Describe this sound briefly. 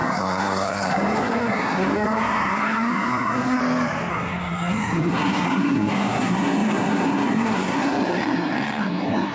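Two cars drifting in tandem, their engines revving up and down again and again as they slide, with tyres screeching throughout.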